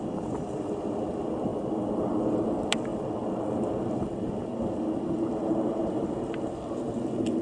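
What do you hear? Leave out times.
Korean Air Boeing 777-300ER's GE90 jet engines rumbling steadily as the airliner passes overhead, with a faint drone of steady tones running through the roar.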